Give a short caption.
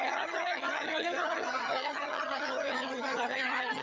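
Speech only: several people talking over one another, the overlapping voices of a group of women and children.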